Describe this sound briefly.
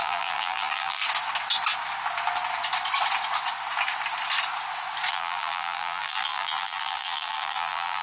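Irregular metallic clinks and rattles of chain and steel parts as a Cummins cylinder head is worked free and lifted on an engine-hoist chain. The sound is thin and tinny.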